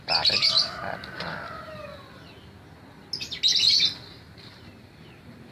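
Small birds chirping in short rapid bursts, loudest at the very start and again about three and a half seconds in, with fainter short calls after.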